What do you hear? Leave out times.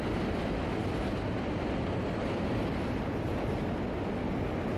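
Loud, steady low rumbling noise that does not break or change.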